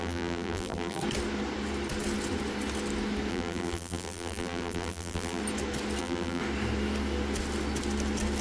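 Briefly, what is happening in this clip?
Lock pick rake scraping and rattling over the pins inside the keyway of a Zeiss Ikon SK6 cylinder lock: a continuous run of small metallic clicks and scratches. A steady low hum runs underneath.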